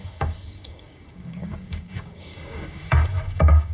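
Handling sounds at a table: a quiet stretch with one faint knock and light rustling, then three short knocks close together about three seconds in, as things on the baking tray are handled.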